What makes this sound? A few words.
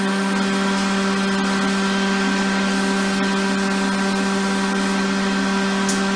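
motor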